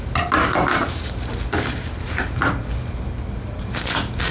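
Knife chopping fresh cilantro in uneven knocks, with a quicker run of strokes near the end.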